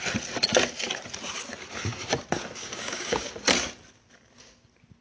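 Cardboard packaging of a rifle-scope box rustling, crinkling and clicking as it is handled and the cardboard insert is pulled away, stopping about four seconds in.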